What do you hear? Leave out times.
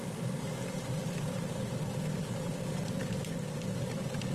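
WMF 3 kW electric kettle at a rolling boil: a steady low bubbling rumble of a litre of water boiling hard, with scattered light ticks.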